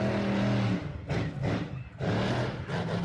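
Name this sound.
monster truck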